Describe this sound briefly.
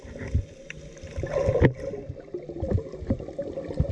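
Muffled underwater sound of a GoPro Hero 6 held underwater while snorkeling.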